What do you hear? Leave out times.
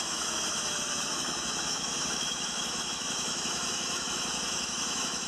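Timberking 2000 band sawmill running steadily under its engine, with a faint whine that slides in pitch now and then as the hydraulic levers are worked.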